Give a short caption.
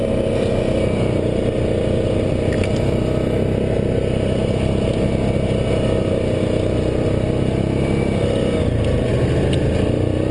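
Yamaha Grizzly ATV's single-cylinder four-stroke engine running under load on a trail ride.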